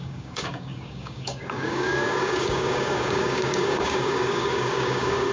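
Two clicks as the Powerhouse 3-in-1 inverter welding machine is switched on, then its cooling fan spins up, its pitch rising briefly before it settles into a steady whir.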